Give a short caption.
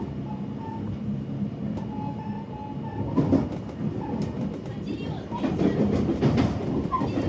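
Electric train heard from inside the cab.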